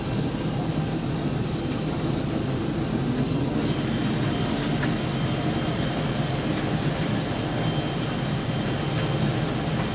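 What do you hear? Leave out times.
John Deere 1550 WTS combine harvester running steadily under load while cutting and threshing barley, heard from inside the cab: a dense engine and machinery drone, with the threshing drum turning at about 800 rpm.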